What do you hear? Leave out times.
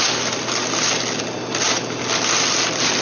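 Thin plastic carrier bag rustling and crinkling as hands untie its knotted handles and fold it open around a cling-wrapped takeout container.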